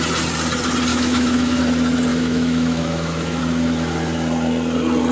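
Kubota DC-105X rice combine harvester running while it cuts rice, heard up close: a loud, steady diesel engine hum that holds one pitch.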